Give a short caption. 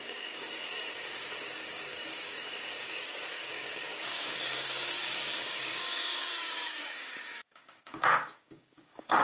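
Electric hand mixer running steadily, its beaters whisking a thick cream in a steel bowl.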